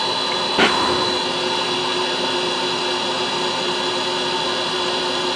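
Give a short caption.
Steady electrical hum.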